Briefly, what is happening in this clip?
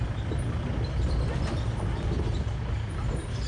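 Safari jeep driving over a rough dirt forest track.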